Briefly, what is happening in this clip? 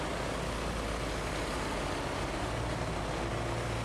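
Heavy cargo truck diesel engines passing close by. First a loaded truck pulls past with its engine note rising as it accelerates.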